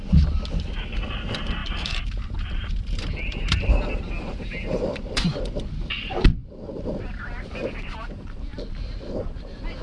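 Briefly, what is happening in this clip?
Handling noise from a police body camera worn by an officer moving out of a patrol car: rustling and scattered knocks over a steady background.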